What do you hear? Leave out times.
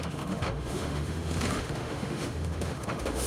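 Irregular clicks, scrapes and rustling of a fabric sun-blocker shade panel being worked along the metal track of an RV awning.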